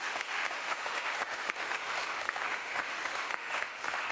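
Audience applauding, many hands clapping at once in a steady, dense round.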